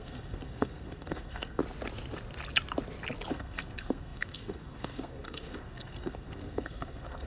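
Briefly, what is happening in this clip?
Mouth sounds of a person chewing raw shrimp in chili sauce: irregular short clicks throughout.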